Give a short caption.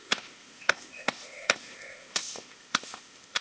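A blade chopping wooden sticks to points on a wooden chopping block.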